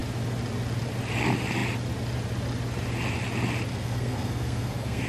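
Sleeping cat snoring: four short, wheezy snoring breaths about two seconds apart over a steady low drone.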